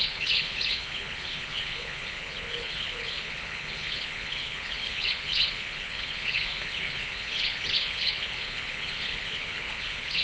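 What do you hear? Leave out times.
Birdsong: many small birds chirping and twittering in clusters over a steady hiss.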